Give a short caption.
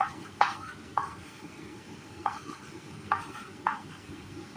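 Chalk writing on a blackboard.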